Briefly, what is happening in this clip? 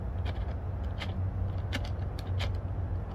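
Irregular light clicks and ticks of small screws being tightened by hand into the plastic base of a motorcycle tank bag, over a steady low hum.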